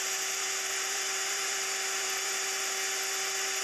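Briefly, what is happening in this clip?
Parkside PBSA 12 D4 12-volt cordless drill driver running freely at a steady speed with a constant whine, its closed keyless chuck spinning true without wobble.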